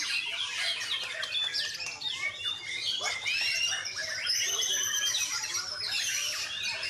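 White-rumped shamas (murai batu) singing over one another in a dense tangle of whistles, rising and falling glides, trills and harsh notes, several birds at once.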